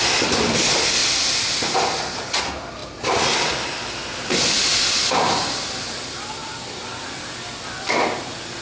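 Lawson Trooper automatic carousel screen printing press cycling on compressed air: several bursts of air hiss, each fading over about a second, and sharp mechanical clacks, the loudest near the end.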